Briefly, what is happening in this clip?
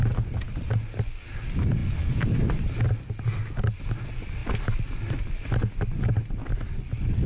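Santa Cruz Nomad full-suspension mountain bike descending rough forest singletrack: a continuous low rumble of tyres over roots and rocks, with wind buffeting the microphone and many sharp rattling clicks from the bike.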